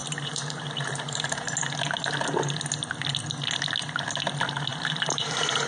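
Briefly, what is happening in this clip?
Marvel Spider-Man single-serve drip coffee maker brewing: hot coffee dripping and trickling into a ceramic mug, with gurgling from the machine as it pushes water through, over a faint steady low hum.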